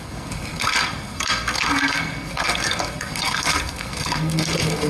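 Crisp fried potato fries dropped onto a ceramic plate, a quick run of light clattering taps in several clusters. A steady low tone comes in after about four seconds.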